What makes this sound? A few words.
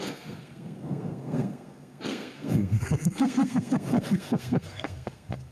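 laughter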